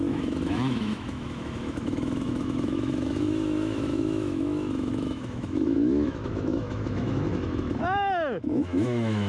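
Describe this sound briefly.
KTM enduro dirt bike engine running at low speed, its revs rising and falling as the throttle is worked over rough, wet ground.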